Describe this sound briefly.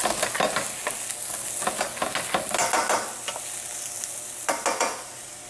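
Diced squash and eggplant sautéing in hot oil in a stainless steel pan, stirred with a wooden spatula.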